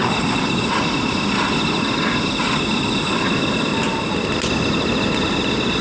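Crickets chirping in a steady, pulsing trill over a low, steady rush, as a wood fire is lit in a metal fire pit with a gas torch. A few faint crackles and one sharp click about four and a half seconds in.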